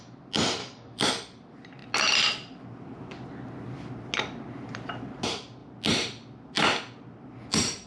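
Claw hammer striking a deep socket set on top of a pressed-in stud, knocking the studs out of a steel ball-joint/lower control arm extension plate: about ten sharp metallic strikes with a ringing tail, in two runs with a pause of about two seconds between them.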